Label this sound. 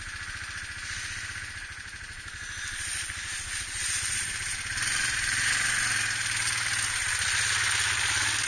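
ATV engine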